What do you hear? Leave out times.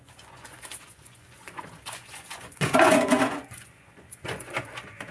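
Dishes being washed by hand in a kitchen sink: plates and utensils clinking and knocking, with splashing water.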